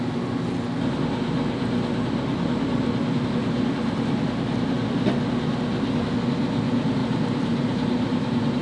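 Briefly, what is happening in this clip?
Steady hum of commercial kitchen ventilation fans, with a few sharp clicks and knocks of utensils and equipment.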